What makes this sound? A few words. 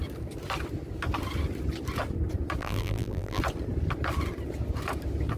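fishing net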